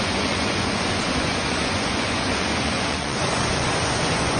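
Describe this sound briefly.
Waterfall, falling water rushing steadily.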